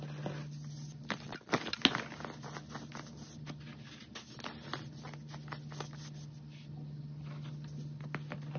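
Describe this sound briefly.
Dried baking soda starfish shapes being crushed and crumbled between the fingers: a dense run of small dry crunches and crackles, with powder crumbling away. A steady low hum lies underneath.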